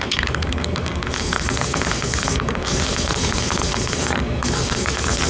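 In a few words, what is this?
spray paint can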